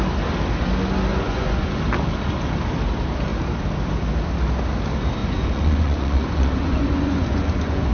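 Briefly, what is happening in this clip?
Steady city road traffic noise, low and continuous.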